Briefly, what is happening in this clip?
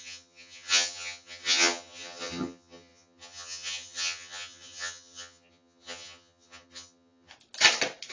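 Foil trading-card pack wrappers crinkling and tearing as packs are ripped open by hand, in irregular crackly bursts with short pauses between them.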